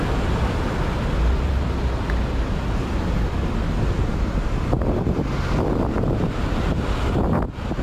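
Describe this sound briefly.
City street traffic heard from the sidewalk: a steady rumble of passing cars, vans and trucks.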